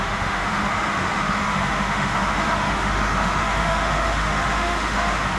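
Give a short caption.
A few loud knocks.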